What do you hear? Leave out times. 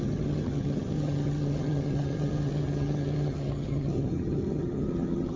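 Vespa PX 150's two-stroke single-cylinder engine running through an aftermarket DRC Victory racing exhaust while under way. The engine note holds steady.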